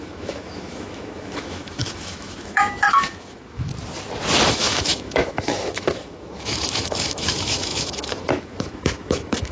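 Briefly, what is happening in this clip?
Hand rubbing and scrubbing on a shoe.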